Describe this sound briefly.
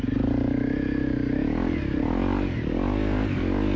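Honda CRF250 trail bike's single-cylinder four-stroke engine pulling along a muddy track, its pitch rising and falling as the throttle is opened and shut.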